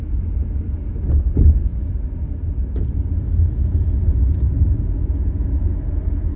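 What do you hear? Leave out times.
Low, steady road and engine rumble of a car driving on a wet road, heard from inside the cabin.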